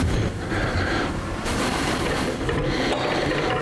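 Loud rustling and bumping from a body-worn microphone rubbing against clothing as the wearer walks.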